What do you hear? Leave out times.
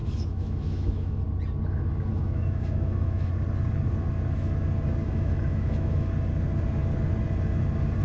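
Fishing boat's engine running steadily with a loud, low drone.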